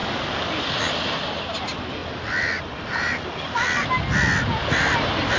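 A crow cawing, a run of about seven short, evenly spaced caws starting about two seconds in, over a steady hiss of surf and wind.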